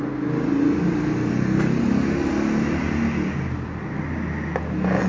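A motor vehicle engine running, its pitch wavering up and down and loudest in the middle, with a steady low hum under it.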